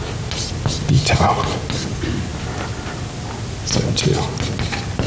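Chalk tapping and scratching on a blackboard as an equation is written: a run of irregular short clicks and strokes, with a faint mutter of voice partway through.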